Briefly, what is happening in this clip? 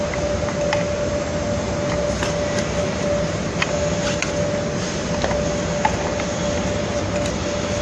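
Steady machine hum with one constant mid-pitched tone, and a handful of short sharp clicks and taps scattered through it as plastic-capped filter cartridges are handled and seated on a filter plate.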